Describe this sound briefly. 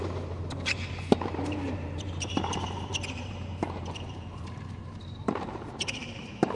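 Tennis rally on a hard court.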